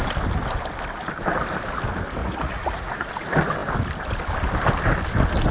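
Wind buffeting the microphone over open water while an inflatable stand-up paddleboard is paddled, with a few paddle strokes in the water. The wind gets stronger near the end.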